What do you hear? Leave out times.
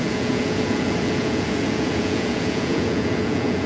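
Steady mechanical drone of running machinery, with a few constant pitches in it.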